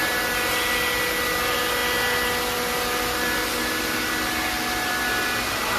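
Steady hum and hiss of factory-hall background noise, with a few faint steady whining tones that fade in and out.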